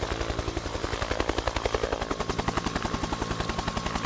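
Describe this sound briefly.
Helicopter rotor sound, a track laid on by the broadcaster: a steady, rapid blade chop over a low engine drone, unchanging throughout.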